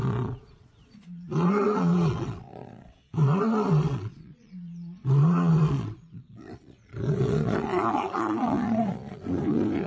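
Male lion roaring: four loud calls about two seconds apart, each rising and then falling in pitch, followed near the end by a longer, rougher run of growling calls.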